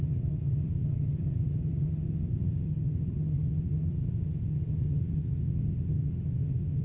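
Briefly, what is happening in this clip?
Airliner cabin noise during the takeoff roll, liftoff and initial climb: the jet engines at takeoff power heard as a loud, steady low rumble.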